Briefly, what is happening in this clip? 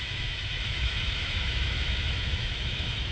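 Wind rushing over the camera's microphone during a parachute descent under an open canopy: a steady low rumble with a hiss, swelling and easing slightly.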